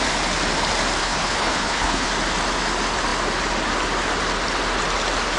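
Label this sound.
creek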